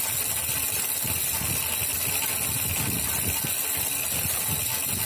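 Home-built electric bike's 850 W e-rickshaw motor running at speed, driving the raised rear wheel through a belt-and-pulley centre drive. The drivetrain makes a steady mechanical whir, with an uneven low rumble.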